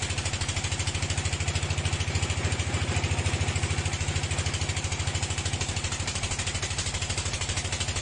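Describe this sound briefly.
An engine running steadily at a constant speed, with a strong low hum.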